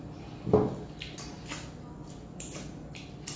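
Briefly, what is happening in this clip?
Fingers wiping and scraping empty stainless steel thalis clean, in scattered short scrapes and light clicks on the metal.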